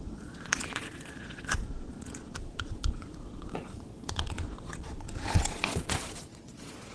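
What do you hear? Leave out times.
Glitter-packed bingsu-bead slime crackling and crunching as fingers dig and pull it out of its round plastic tub, with scattered sharp clicks and a few short squeaks.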